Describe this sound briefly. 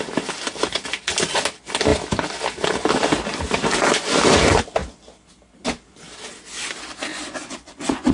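Rustling and crinkling of a plastic shipping mailer being handled and pulled open, with many small sharp crackles.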